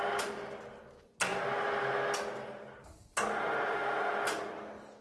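Metal lathe's motor and gearbox started three times in quick succession, each start sudden and each run dying away over a second or two, with a sharp click in each run. The lathe is being test-run after its broken on/off switch was repaired by brazing.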